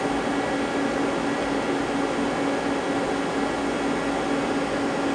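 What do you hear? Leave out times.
Steady hum of a powered-up but idle CNC lathe, a constant drone with several held tones.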